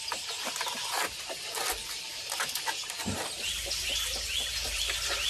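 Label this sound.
rooster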